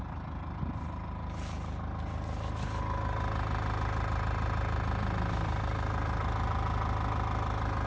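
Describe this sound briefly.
A Land Rover Series 3's 2.25-litre three-main-bearing diesel engine idles steadily, heard from the rear of the vehicle near the exhaust.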